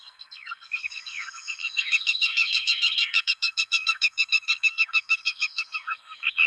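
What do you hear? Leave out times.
Red-wattled lapwing calling: sharp, high notes repeated in quick runs.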